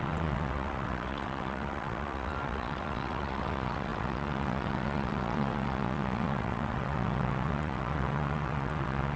Urban noise across the river, Calgary
recorded during a 10 minute listening exercise to analyze the soundscape
21 April, 21:15